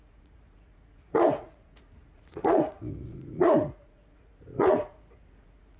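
Four short, loud animal calls about a second apart, with a fainter low sound between the second and third.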